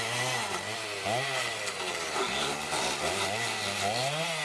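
Gas two-stroke chainsaw running at high revs and cutting through a wooden support post, its engine pitch dipping and rising again several times as the chain bites into the wood.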